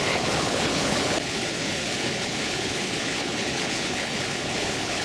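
Niagara River rapids: fast whitewater rushing over rocks, a loud, steady rush of noise. About one and a half seconds in it drops a little in level and then carries on unchanged.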